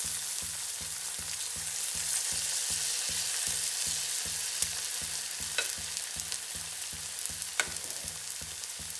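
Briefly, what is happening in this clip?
Batter-coated chicken pakkavada deep-frying in hot oil in an iron kadai: a steady crackling sizzle, with a few light clicks of a spoon and slotted spatula against the pan.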